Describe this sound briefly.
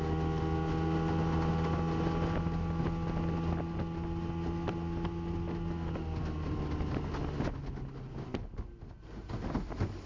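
A 1974 Mercury 402 40 hp two-cylinder two-stroke outboard runs steadily with the boat underway.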